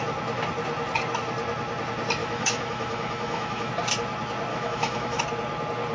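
Scissors snipping the thin metal of an empty aluminium drink can: a handful of short, sharp clicks, unevenly spaced about a second apart.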